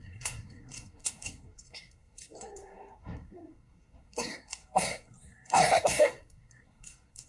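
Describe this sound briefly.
Plastic Rubik's cube layers clicking as they are turned by hand, in scattered irregular clicks.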